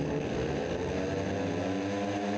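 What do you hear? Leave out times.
Four speedway bikes, each a 500cc single-cylinder methanol-burning engine, racing a heat.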